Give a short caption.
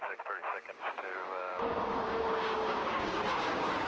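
Crackly radio voice communications with clicks and a steady high tone.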